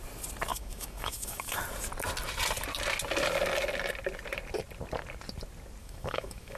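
Close-up eating sounds: chewing food with scattered small clicks and mouth noises, and a short rustle around two and a half to three and a half seconds in.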